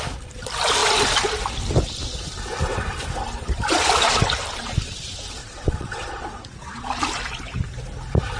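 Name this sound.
waves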